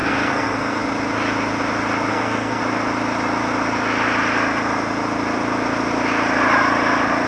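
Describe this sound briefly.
Suzuki DR650's single-cylinder four-stroke engine running at a steady, low road speed while the motorcycle rides a rough two-track dirt road.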